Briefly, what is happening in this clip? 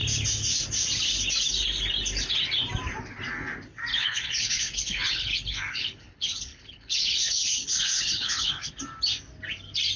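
Many small birds chirping and twittering together in a dense, continuous chatter, broken by a few short lulls.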